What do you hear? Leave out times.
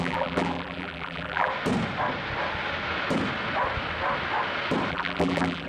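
Fireworks going off.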